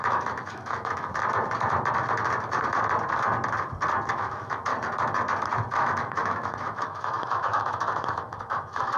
Utena, Lithuania, rain on a wire
rain on a single wire captured with contact microphones
Utenos apskritis, Lietuva, July 2019